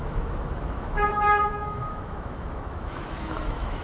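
A vehicle horn honks once, about a second in, with a single steady tone lasting just under a second, over the steady rumble of street traffic.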